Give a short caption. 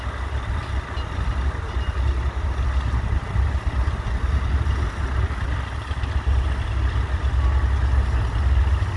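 Ferguson TEF20's four-cylinder diesel engine running steadily under load as the tractor pulls a mounted plough through the soil, with a deep, even low rumble.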